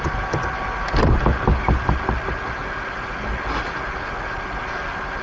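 Steady hiss and faint hum from an open voice-chat microphone, with a quick run of about six sharp clicks or knocks about a second in.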